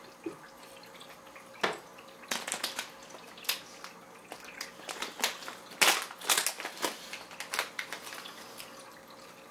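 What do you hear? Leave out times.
Small irregular splashes and drips at an aquarium's water surface as cichlids snap at floating pellets, a few sharp ones standing out among fainter ones.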